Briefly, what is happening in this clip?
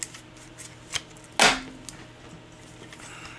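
Trading cards and a clear plastic card case being handled on a wooden desk: light rustling and small taps.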